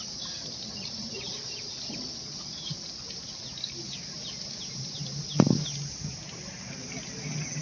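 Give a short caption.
A steady high-pitched insect drone runs under faint chatter.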